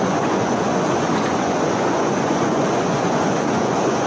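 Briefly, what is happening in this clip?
River water running and splashing steadily as Asian elephants wade and play in it, with a thin, steady high-pitched hum above the water noise.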